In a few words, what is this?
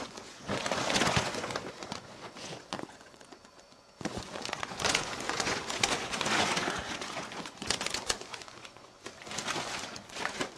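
plastic bag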